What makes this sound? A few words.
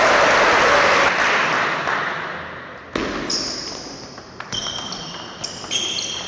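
table tennis ball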